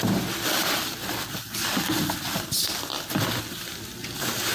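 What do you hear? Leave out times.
Bubble wrap and plastic packaging crinkling and rustling as a boxed item is unwrapped and lifted out of a cardboard carton, with scattered knocks.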